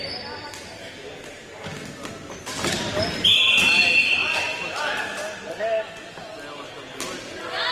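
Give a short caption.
Dodgeballs being thrown, smacking into players and bouncing on a wooden gym floor in quick, irregular hits, with players' shouts and chatter, echoing in the gymnasium.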